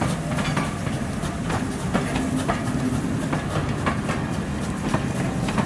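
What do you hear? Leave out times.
A train running past, its wheels clicking again and again over the rail joints.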